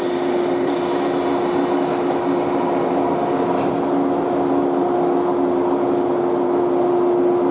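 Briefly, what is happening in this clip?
JR West 117 series electric train pulling out of the platform: a steady hum and rolling rumble as the cars go past, with a motor whine that slowly rises in pitch as the train gathers speed. The sound grows louder early on.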